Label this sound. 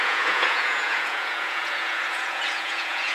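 traffic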